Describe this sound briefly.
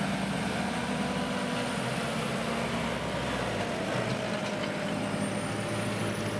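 Heavy diesel farm machinery working, a telehandler and big tractor, with the engine note rising and falling as they rev under load. A faint high whine rises and falls along with it.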